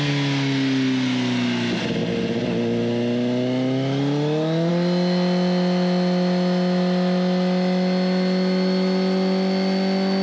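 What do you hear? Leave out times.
Kawasaki ZX-10R's inline-four engine through an M4 titanium exhaust, revving through a long pull. The note dips.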